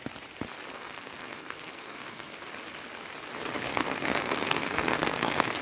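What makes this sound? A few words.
rain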